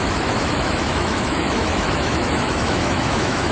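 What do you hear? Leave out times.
Steady rush of water pouring through a concrete dam spillway bay as a wooden stop log is lifted out.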